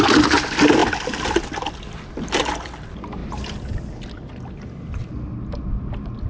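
Water splashing and sloshing in a loud burst lasting about a second and a half near the start, with a shorter splash near the middle and another just before the end. Between the splashes, water laps quietly against a small boat.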